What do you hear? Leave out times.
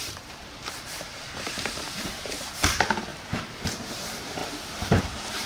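Cardboard shipping cartons being handled: flaps rustling and cardboard scraping and knocking as a boxed amplifier is lifted and slid out of its outer carton.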